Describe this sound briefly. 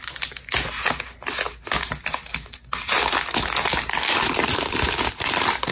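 Plastic wrapper of a Donruss football card hanger pack handled with scattered rustles and clicks.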